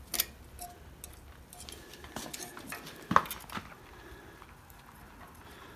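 Steel scriber scratching lines across the end of a 1-inch square steel bar held in a vise, guided by a small steel square: light scraping with scattered sharp metal clicks as the square and scriber are set against the bar, the loudest click about halfway through.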